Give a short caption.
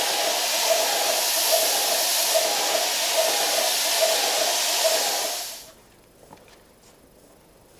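Airless spray gun spraying filler onto a wall.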